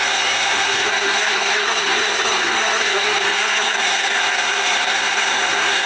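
Handheld electric heat gun running steadily, blowing hot air over wet acrylic pour paint. Its fan makes an even rush of air with a steady hum and a faint high whine.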